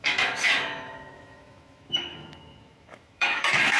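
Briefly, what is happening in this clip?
Iron railings of a gate knocked and handled: four sharp metallic clanks, each with a brief ring.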